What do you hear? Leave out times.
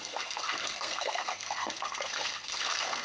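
Elephant drinking at the water's edge.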